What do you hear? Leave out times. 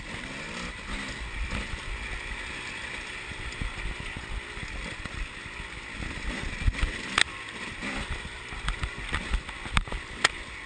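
A 300 cc two-stroke enduro motorcycle engine heard from on the bike, revving up and down as the rider works the throttle along a rough trail. Several sharp knocks cut through along the way.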